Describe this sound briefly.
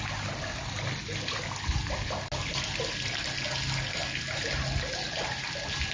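Water trickling steadily from a spout into a courtyard pool.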